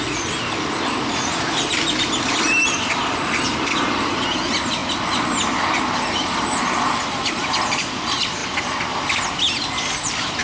Windsor Park, Austin, TX, USA - Purple Martins at Capital Plaza
Recorded from the sunroof of a 1991 Volvo 940 to cut back on wind noise with a Marantz PMD661 and a pair of DPA 4060s.
7 August 2015, 20:30